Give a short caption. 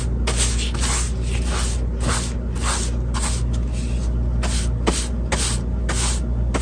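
Angled paintbrush swishing paint onto a textured wall.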